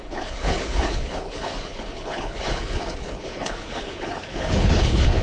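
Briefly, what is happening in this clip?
Riding a bicycle on a paved path.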